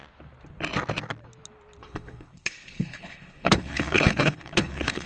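Handling noise from a shotgun with a camera mounted on it: clattering knocks, rattles and scrapes in bunches, about a second in and again from about three and a half to five seconds in.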